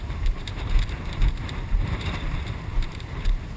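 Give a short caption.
A person's footsteps walking through knee-high wet pasture grass, a steady rhythm of low thumps, with grass swishing against the legs.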